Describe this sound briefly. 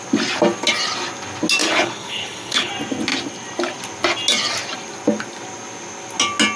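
A spoon stirring a wet, creamy mixture of chicken pieces and prawns in a coated pan, knocking and scraping against the pan at irregular moments.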